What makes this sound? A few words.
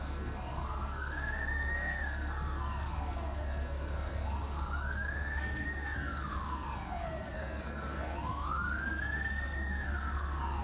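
siren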